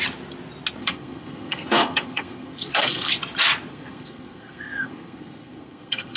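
Scattered clicks and taps, with one louder knock about one and a half seconds in, a few short scuffing noises just after, and a brief faint squeak near the middle.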